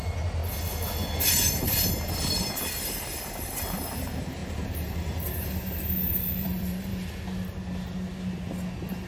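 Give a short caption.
CSX freight train's diesel locomotives running closer with a low rumble that grows steadily louder, loudest as they pass.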